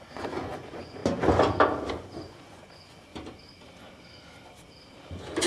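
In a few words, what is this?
tank strap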